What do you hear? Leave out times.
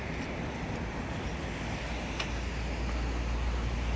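Steady outdoor hum of distant road traffic.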